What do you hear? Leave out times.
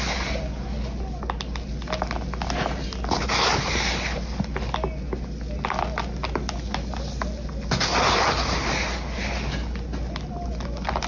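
Dried Ajax, Pine-Sol and Palmolive cleaning-powder paste being crushed by hand, the crumbly lumps crackling and the loose powder sifting and pattering back into a plastic tub. It comes in several separate scoops, each a short swell of gritty hiss with small crunches.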